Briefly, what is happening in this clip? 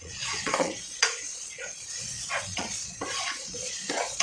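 Chopped onions, tomatoes and green chilies sizzling as they sauté in a nonstick kadai, with a steady hiss. A plastic spoon stirs them, scraping and tapping against the pan many times at an uneven pace.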